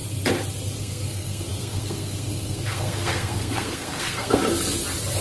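Butter melting and faintly sizzling in a steel pressure cooker, over a steady low hum. A sharp click comes just under half a second in, with a few lighter knocks toward the end.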